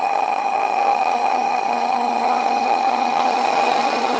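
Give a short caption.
A 700 Series Rail Star shinkansen slides along the station platform.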